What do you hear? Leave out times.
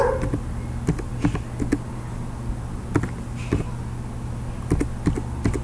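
Slow, uneven typing on a computer keyboard.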